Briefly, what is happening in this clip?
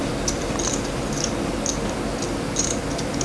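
Poker chips clicking faintly and irregularly as a player handles his chip stacks at the table.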